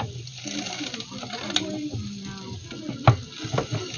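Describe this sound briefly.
Waffle batter sizzling and hissing in a hot rotating waffle maker, with several sharp clicks and knocks as the appliance is handled and its lid opened.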